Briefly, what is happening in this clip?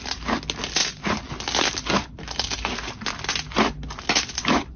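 Thick clear slime being squished, pressed and stretched by hand, giving dense, irregular bubble pops and crackly clicks, with a couple of brief pauses.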